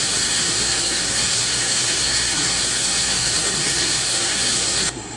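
Wood lathe spinning a pool cue while wax is rubbed onto it with a cloth: a steady machine run that cuts off suddenly about five seconds in.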